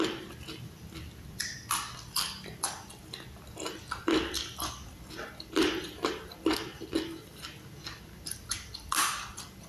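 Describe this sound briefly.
Close-up chewing of raw leunca (black nightshade) berries.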